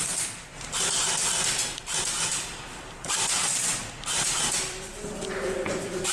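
Airsoft rifles firing several short full-auto bursts, a fast mechanical rattle of shots, about six bursts with brief gaps between them.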